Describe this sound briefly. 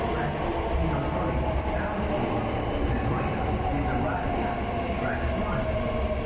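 Kintetsu 80000 series Hinotori limited express train pulling into an underground station platform and slowing: a whine falls steadily in pitch as it brakes, over the steady rumble of wheels on rail.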